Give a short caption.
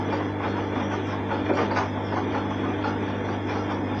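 Arçelik 3340 SJ front-loading washing machine washing, its drum turning the wet laundry: a steady motor hum with sloshing and small clicks and rattles.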